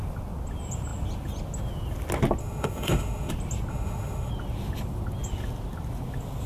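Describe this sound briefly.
Steady low outdoor rumble with faint bird chirps.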